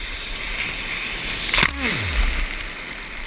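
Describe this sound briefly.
Whitewater of breaking surf hissing and fizzing around a kayak, through a chest-mounted GoPro.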